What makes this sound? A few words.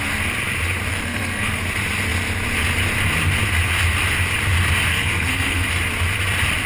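motorcycle engine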